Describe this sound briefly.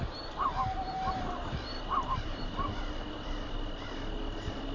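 Massed wildebeest herd calling: several short, nasal, honking grunts in a row over a steady background noise of the herd.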